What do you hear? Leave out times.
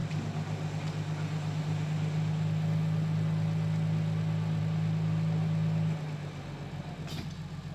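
Six-wheel dump truck's engine idling.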